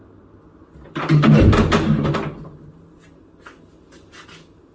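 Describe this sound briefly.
Household handling noises on a wooden table.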